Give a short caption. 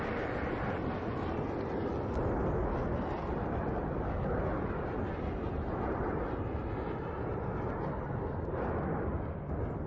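Erupting volcano: a continuous loud rumble from the vent, broken by explosive blasts.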